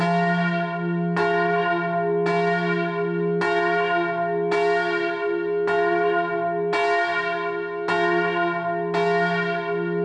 Rue de l'Église, Longny les Villages, France - Longny-au-Perche au Perche - Église St-Martin
Longny-au-Perche au Perche (Orne)
Église St-Martin
volée cloche 1 (haut)
France métropolitaine, France, 20 February 2020